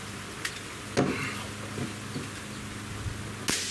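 Walther Parrus .22 spring-piston break-barrel air rifle: a sharp clack about a second in as the barrel is snapped shut, then the shot near the end, a single sharp crack that is the loudest sound.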